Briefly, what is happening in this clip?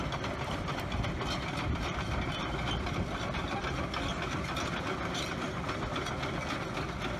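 Liebherr R904C crawler excavator's diesel engine running.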